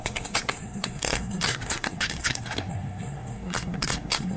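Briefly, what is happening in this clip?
Irregular small clicks and scratches of the metal clip of a CRT high-voltage anode cap being scraped clean of rust by hand.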